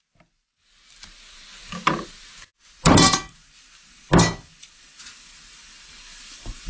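Kitchen handling noises: a soft knock, then two loud, short clattering thuds a little over a second apart, and a few faint knocks later, over light room hiss.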